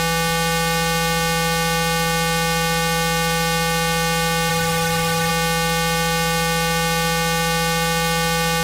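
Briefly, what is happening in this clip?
A steady electrical hum with many evenly spaced overtones.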